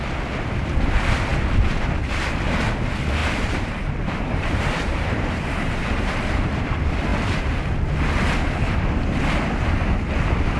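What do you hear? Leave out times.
Wind buffeting the microphone over the steady wash of a choppy sea.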